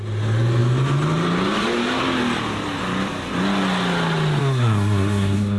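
Extreme 4x4 competition buggy's engine revving hard: it climbs in pitch over about two seconds and drops back, then comes up again and falls away. It ends on a steadier note near the end.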